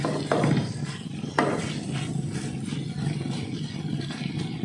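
Sliced onions sizzling as they fry in oil and spice paste in a granite-coated wok, stirred and scraped with a wooden spatula. There are a couple of sharper scrapes about half a second and one and a half seconds in.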